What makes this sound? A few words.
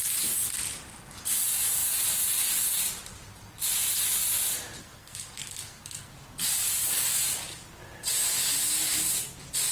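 spray can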